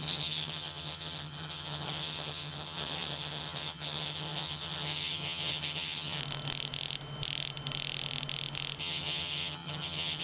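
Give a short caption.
Damaged airline earphone speaker giving out a harsh, crackling, buzzy noise over a steady low hum, the sound of a speaker that has been torn apart.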